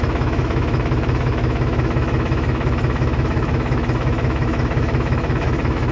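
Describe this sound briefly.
Tractor's diesel engine running steadily, heard from inside the cab.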